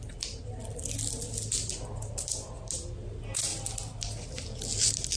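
The wrapper of a small chocolate crinkling and tearing in irregular crackles as it is unwrapped by hand.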